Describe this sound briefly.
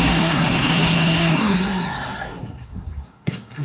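Pressure washer running, a steady motor hum over the hiss of the water jet.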